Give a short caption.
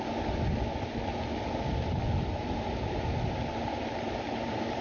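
Steady rushing outdoor background noise.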